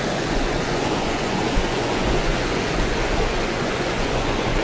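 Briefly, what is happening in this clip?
Fast mountain river rushing below a footbridge: a loud, steady noise of running water.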